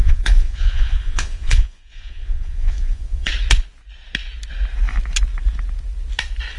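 Two loud shotgun shots about two seconds apart, fired at driven pheasants. Several fainter sharp cracks fall around them, over a steady low rumble of wind on the microphone.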